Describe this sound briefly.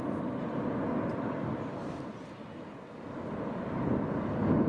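Erupting volcano with lava fountaining from its vent: a loud, continuous, deep rumble.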